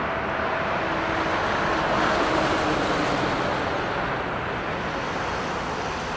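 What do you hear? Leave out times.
Distant jet engine noise from a Boeing 777 freighter's GE90 turbofans slowing on the runway just after touchdown: a steady rush that swells and eases a few times.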